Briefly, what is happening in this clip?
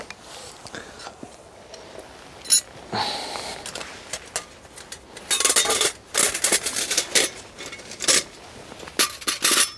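Backpack and camping gear being handled: a series of short clicks, clacks and rustles.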